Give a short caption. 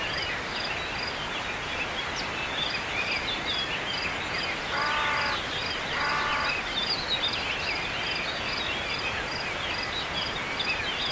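Outdoor ambience of birds chirping and calling over steady background noise, with a high chirp repeating evenly throughout.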